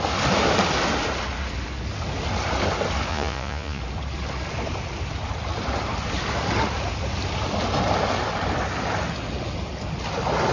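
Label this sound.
waves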